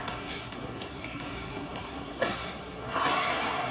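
Crowd chatter echoing in a large hall, with scattered short knocks and thuds; one sharper knock comes about two and a half seconds in.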